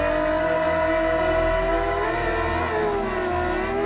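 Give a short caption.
Johnson outboard motor driving a large water pump, revving up with a wavering pitch that climbs, dips and climbs again, while the pump's outlet gushes water.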